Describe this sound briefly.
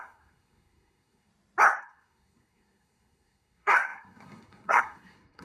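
Small Pomeranian-type dog barking.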